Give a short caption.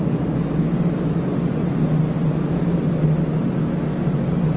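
Steady low drone of diesel engines and machinery in a car ferry's enclosed vehicle deck, unchanging throughout.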